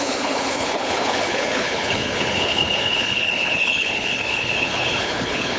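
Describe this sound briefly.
A passenger train hauled by a ZSSK class 361 electric locomotive passes close by on a curve, with the coaches running past and the wheels squealing.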